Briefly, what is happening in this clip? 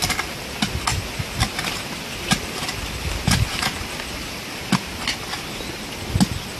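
A short-handled digging tool chopping into packed soil, about a dozen irregular strikes, some sharp and some dull.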